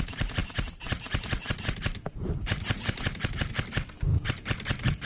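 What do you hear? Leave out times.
Airsoft electric gun firing rapid full-auto bursts.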